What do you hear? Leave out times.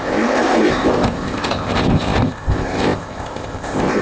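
Arrma Mojave 6S RC truck's brushless electric motor whining and drivetrain running as it drives over dirt and gravel, the pitch rising and falling with throttle, over tyre noise.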